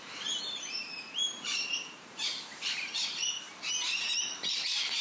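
Birds chirping and calling: a series of short chirps that glide up and down in pitch, coming thicker and louder toward the end.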